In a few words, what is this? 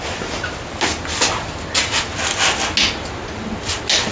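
plasma cutter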